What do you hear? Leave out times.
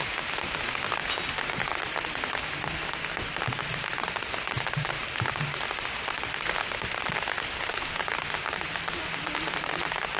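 Steady rain falling, with many separate drops striking close by in a dense, uneven run of sharp ticks over a constant hiss.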